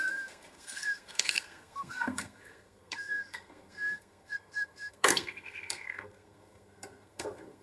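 Metal tools clinking and scraping against a toilet's closet bolt as its nut is worked loose, with a sharp clank about four and a half seconds in. Short, high, whistle-like notes come and go in the first half.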